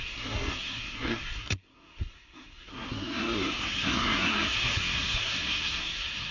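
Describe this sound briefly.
Dirt bike engine revving up and down as it is ridden along a bumpy trail, its pitch climbing and falling again and again.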